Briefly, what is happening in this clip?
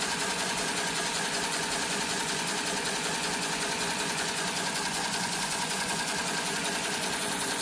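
Automatic chain-making and laser-welding machine running, a fast, steady mechanical clatter.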